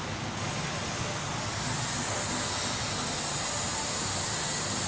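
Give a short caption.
Steady low machine rumble from a shaft-straightening rig.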